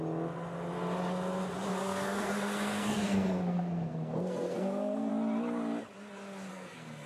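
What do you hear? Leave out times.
Ford Escort Mk II rally car's engine revving hard through a hairpin, the revs dipping and climbing as the car slides.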